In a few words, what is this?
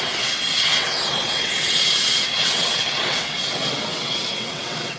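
gas torch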